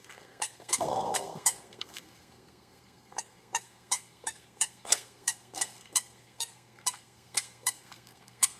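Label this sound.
squeaky shoes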